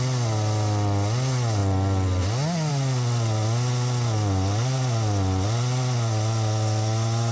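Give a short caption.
Chainsaw cutting through xà cừ (African mahogany) wood. The engine runs continuously at high speed.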